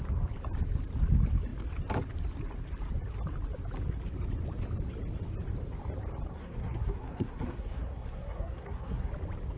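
Wind buffeting the microphone as a rumble that comes and goes, with water lapping against a plastic kayak hull as it glides along.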